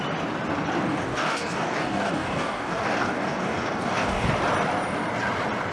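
City street traffic: cars, vans and electric trams passing, heard as a steady noise of engines, tyres and rolling wheels.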